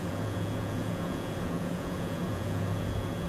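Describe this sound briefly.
CNC machining centre milling hardened SKD61 die steel (43 HRC) with a MOLDINO end mill, its spindle turning at 8,000 rpm: a steady machine hum with cutting noise and a thin high whine that comes and goes.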